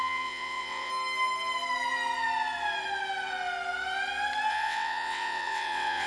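A wailing siren. Its pitch holds, then slowly falls, rises and falls again, over a steady lower hum.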